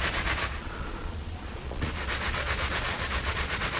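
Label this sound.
towel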